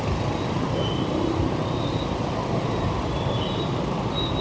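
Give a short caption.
Congested street traffic, mostly motorbikes: a steady mass of engine and road noise with short high-pitched squeals scattered through it.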